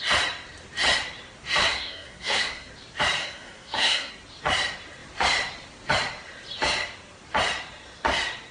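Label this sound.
breathing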